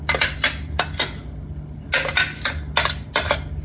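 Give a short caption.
Metal spoon clicking and tapping against the plastic rim of a Magic Bullet blender cup as thick batter is scraped out, in irregular runs of sharp clicks over a faint low hum.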